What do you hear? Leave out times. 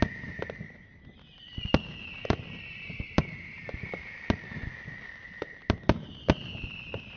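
Star-mine fireworks finale.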